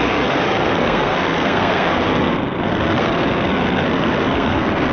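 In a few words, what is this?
wind noise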